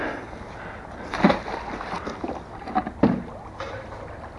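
Canal water sloshing and splashing as a heavy metal scrap find is dragged at the water's edge on magnet-fishing ropes, with two brief louder splashes, about one and a half seconds in and about three seconds in.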